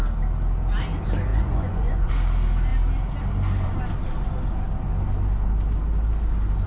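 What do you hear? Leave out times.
Volvo B9TL double-decker bus with a nine-litre six-cylinder diesel and ZF Ecolife gearbox, driving along, heard from inside on the upper deck as a steady deep drone.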